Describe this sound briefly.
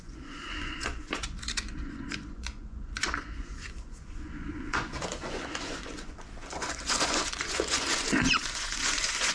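Plastic packaging crinkling in long rustling stretches as a bagged cable is handled and unpacked, broken by short knocks.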